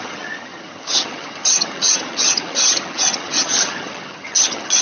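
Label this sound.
marker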